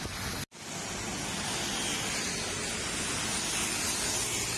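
Steady rushing noise of road traffic on a busy city street, mixed with wind buffeting the microphone. The sound cuts out abruptly for an instant under a second in.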